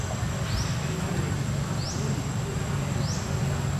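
Outdoor ambience: a steady, high-pitched insect drone, with a short rising chirp heard three times, about every second and a half, over a low rumble.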